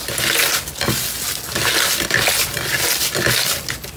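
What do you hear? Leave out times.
Hands squeezing, pressing and pulling slime: a rapid run of sticky clicks, pops and crackles.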